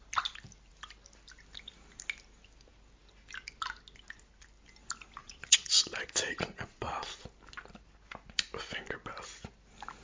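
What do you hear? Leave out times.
Fingers dabbling in water in a hand-held ceramic bowl close to the microphone: irregular drips and small splashes coming in clusters.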